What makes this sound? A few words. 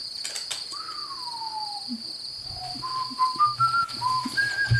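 whistling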